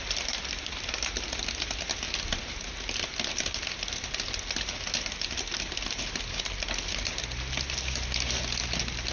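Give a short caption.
Light rain: many small drops pattering and ticking close by over a steady hiss.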